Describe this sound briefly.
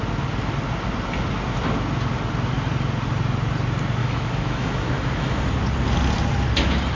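Engine of a truck-mounted drilling rig running steadily under load.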